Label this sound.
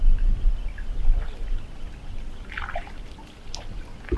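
wind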